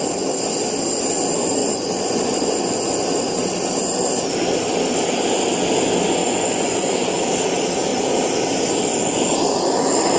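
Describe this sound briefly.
Butane gas torch flame burning steadily: a constant, even rushing noise with no breaks.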